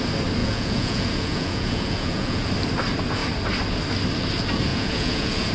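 Wide metal spatula chopping and scraping egg mixture on a large flat griddle, with a few sharp taps about two and a half seconds in, over a steady sizzling hiss from the hot griddle.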